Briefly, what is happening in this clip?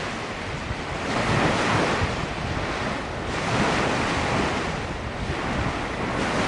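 Small surf breaking on a beach.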